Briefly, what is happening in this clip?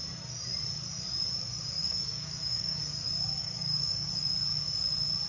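Insects shrilling steadily in one high, thin tone.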